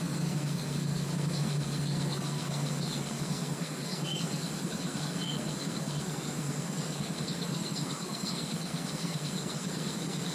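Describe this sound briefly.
Rural outdoor ambience: a fast, pulsing high insect trill and a few short bird chirps over a steady low hum.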